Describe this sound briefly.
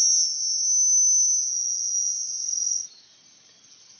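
Insect calling in the forest.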